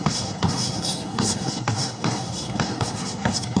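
Chalk writing on a blackboard: a faint scratchy hiss broken by sharp, irregular taps as the chalk strikes the board, about ten in all.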